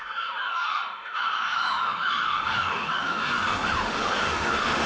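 A flock of gulls calling: many short, falling cries overlapping one another, with a low steady sound coming in underneath about one and a half seconds in.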